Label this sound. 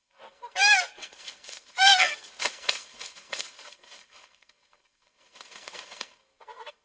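goose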